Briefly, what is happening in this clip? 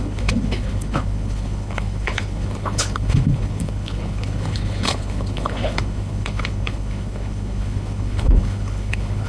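Irregular light clicks and taps of small plastic and metal parts as needle-nose pliers work contacts out of a contactor's plastic housing.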